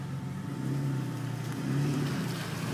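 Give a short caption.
Engine of an off-road Jeep Cherokee XJ 4x4 driving slowly past at close range, growing louder as it comes alongside.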